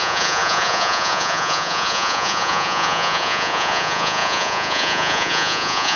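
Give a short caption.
Truck-mounted air drill rig hammering through limestone: a steady engine drone with the rattle of the air hammer and the rush of compressed air blowing out cuttings.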